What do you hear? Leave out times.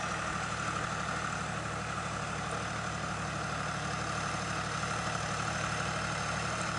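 Engine of a power tiller working a flooded paddy field, running steadily at an even speed.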